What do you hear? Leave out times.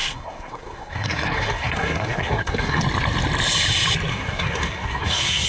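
Scuba diver breathing through a regulator, heard through an underwater camera housing.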